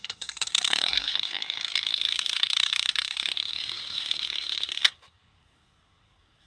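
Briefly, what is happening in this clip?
A playing card taped to the frame of a 16-inch BMX bike, flapping against the spokes of the spinning rear wheel: separate clicks that quickly run into a fast clattering rattle, the old trick to make a bike sound like a motorbike.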